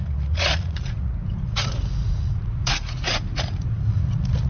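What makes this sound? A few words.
shovel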